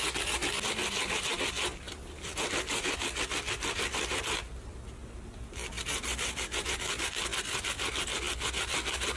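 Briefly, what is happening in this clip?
A raw potato grated on a red plastic hand grater into a bowl: fast rasping strokes in long runs, broken by short pauses.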